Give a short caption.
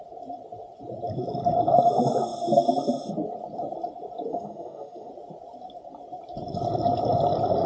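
Underwater recording of a scuba diver breathing through a regulator.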